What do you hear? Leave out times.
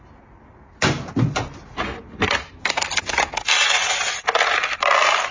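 Close-up household handling sounds in quick succession.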